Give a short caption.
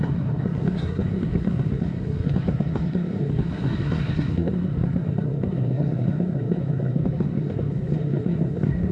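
Vittorazi Atom 80 single-cylinder two-stroke paramotor engine running steadily at constant throttle.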